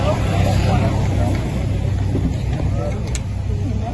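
Steady low rumble of a running engine under faint, indistinct voices, with one short click near the end.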